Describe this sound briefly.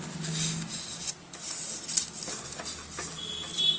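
Scissors snipping blue craft paper and the paper being handled on a wooden table.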